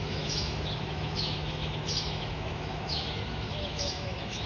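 A bird chirping over and over, short high calls that fall in pitch, about one every second, over a steady low background hum.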